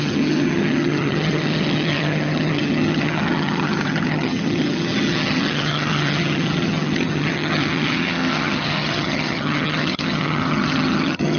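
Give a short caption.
Several motocross bike engines revving hard as the bikes ride laps of a dirt track, their pitch rising and falling over and over as the riders open and close the throttle.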